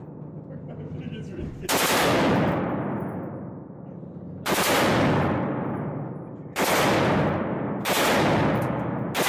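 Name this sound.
submachine gun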